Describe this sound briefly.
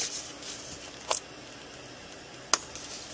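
A bristle brush scrubbing alcohol across the solder-ball side of a reballed BGA graphics chip to clean off flux residue. The scrubbing comes in two long scratchy spells.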